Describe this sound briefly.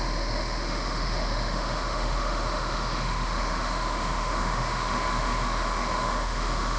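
Computerized flat quilting machine running, its sewing head stitching through a quilt with a steady mechanical whir and a steady whine.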